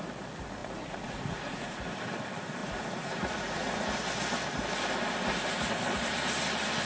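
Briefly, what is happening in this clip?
A large mass of matches burning in one blaze.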